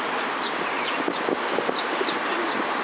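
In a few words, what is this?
sparrow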